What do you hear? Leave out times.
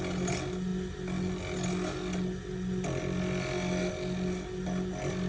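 Turncrafter lathe motor running steadily.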